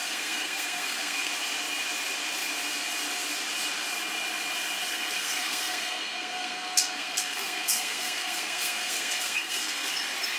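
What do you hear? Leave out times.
A steady mechanical hum with a couple of constant high-pitched tones, broken by a few sharp metallic clinks from steel tyre tools being handled.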